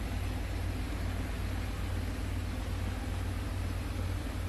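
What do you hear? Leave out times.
Engine-driven screw vacuum pump skid running steadily under test, its Isuzu 6HH1 six-cylinder diesel and the screw pump together making a loud, even low hum with dense mechanical noise.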